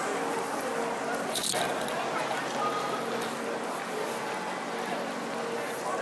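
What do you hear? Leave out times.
City street ambience.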